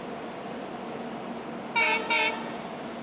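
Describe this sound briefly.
Multi-tone locomotive horn.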